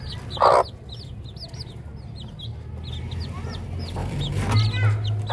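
Baby chicks peeping constantly with quick, thin high chirps, and a hen giving two short clucks, a loud one about a second in and another near the end.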